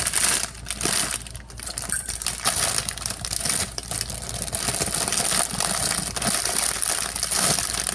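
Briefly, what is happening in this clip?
Plastic food packet being handled and crinkled.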